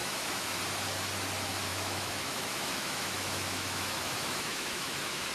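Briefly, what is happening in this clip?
Steady hiss of rain throughout.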